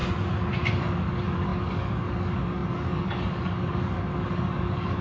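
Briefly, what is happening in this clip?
Steady mechanical rumble and hum of car wash machinery.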